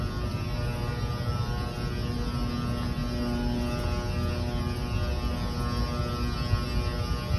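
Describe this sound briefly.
Steady building hum.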